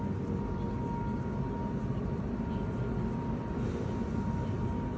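Steady low rumble of a large factory hall's machinery or ventilation, with a thin steady whine above it.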